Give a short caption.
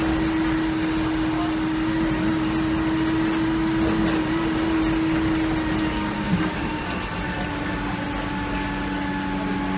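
VDL SB200 Wright Commander bus's rear-mounted diesel engine running under way, heard from the rear saloon seats.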